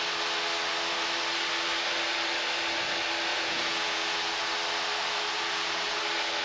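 Cessna 172 engine and cabin noise heard through the aircraft intercom: a steady hiss with a faint, even engine drone at constant power.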